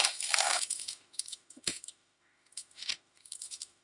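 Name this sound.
jewelry chains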